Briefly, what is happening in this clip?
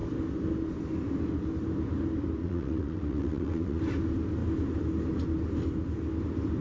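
Inside a Metrolink commuter coach rolling slowly into the station: a steady low rumble with a constant hum.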